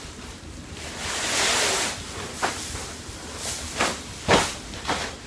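A person moving about on a painted canvas laid over plastic tarp: a soft rustling swell of sheeting about half a second in, then a handful of light, irregular footfalls and knocks on the tarp.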